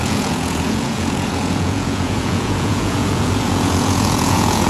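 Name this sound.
go-kart engine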